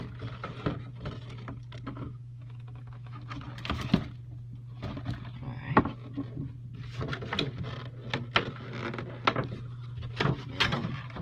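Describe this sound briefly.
Close handling noise: irregular clicks, knocks and rustles of small plastic and cardboard items being picked up and moved, over a steady low hum.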